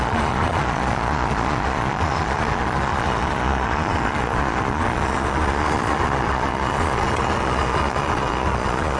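Steady rushing noise of a small twin electric ducted-fan RC jet in flight, mixed with wind on the microphone, with a couple of faint clicks.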